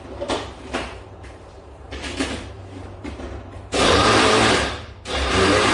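Countertop electric blender grinding digestive biscuits into crumbs: it switches on about four seconds in, stops briefly a second later and starts again. Before that, a few light knocks of dishes being handled.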